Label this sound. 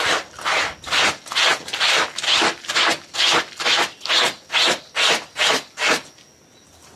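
scrub brush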